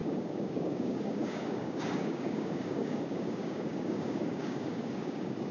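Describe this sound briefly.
Steady wind rumble on the microphone over the rush of river water, with a few faint hissing gusts.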